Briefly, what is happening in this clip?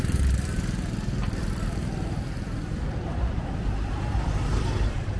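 Busy city street traffic, with motorbike engines running and passing close by in a steady rumble.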